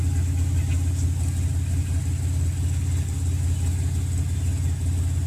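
Car engine idling steadily, heard at the tailpipe as an even low rumble. The engine has a leaking head gasket, which the owner says lets coolant into the cylinders to burn, giving faint white exhaust smoke.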